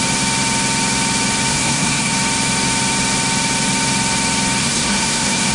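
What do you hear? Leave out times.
Cirrus SR22's six-cylinder piston engine and propeller droning steadily in climb, heard inside the cabin.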